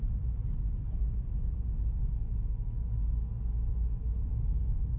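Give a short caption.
Steady low rumble inside the cabin of a 2021 Lada Niva Travel driving slowly on a snow-covered road: engine and tyre noise.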